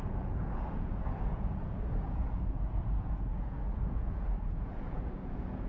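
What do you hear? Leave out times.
Lexus LC 500's 5.0-litre V8 accelerating hard, revs climbing and dropping back at each of about three quick upshifts of its 10-speed automatic.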